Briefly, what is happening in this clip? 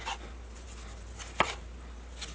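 Kitchen knife slicing tomatoes on a wooden cutting board.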